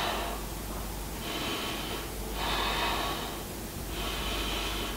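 A person breathing slowly and deeply while holding a yoga pose: about four faint, drawn-out breaths, each lasting roughly a second.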